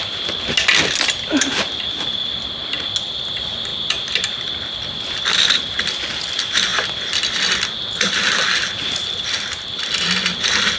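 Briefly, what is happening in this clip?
Rope being pulled and worked through a small rope pulley system hung from a tree-saddle platform, its metal hardware clinking and rattling in irregular clicks.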